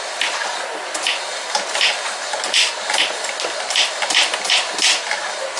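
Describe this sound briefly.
Chef's knife slicing a cucumber on a bamboo cutting board.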